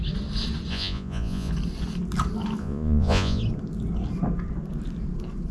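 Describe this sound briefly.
Close-miked chewing of soft chocolate cake, with wet mouth and lip noises.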